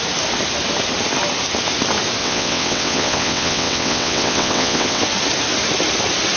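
Heavy rain mixed with small hail falling on gravel and paving, a dense steady hiss.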